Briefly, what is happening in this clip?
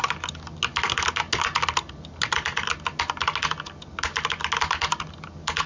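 Typing on a Razer DeathStalker V2 Pro low-profile keyboard with linear red optical switches: quick runs of keystrokes in bursts.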